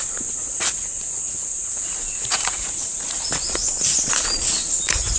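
Steady high insect buzzing, with footsteps on dry leaf litter and twigs coming in during the second half, two sharp snaps the loudest, about four and a half and five seconds in.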